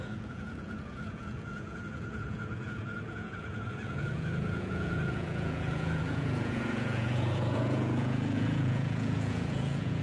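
Small electric motor and gearbox of a WPL D12 mini RC pickup truck whining steadily as it crawls over concrete. From about four seconds in, a louder low hum joins it, swells to a peak near eight seconds and eases off.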